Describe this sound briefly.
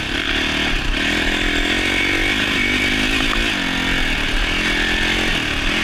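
A 2007 Yamaha YZ450F's four-stroke single-cylinder engine being ridden hard.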